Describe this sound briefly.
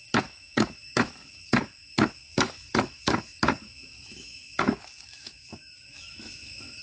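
Large knife chopping lemongrass stalks on a wooden chopping board.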